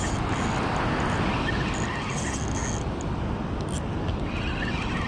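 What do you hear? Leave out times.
Spinning fishing reel being wound in.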